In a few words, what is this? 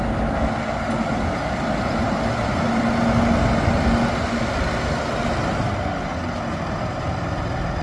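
tractor engine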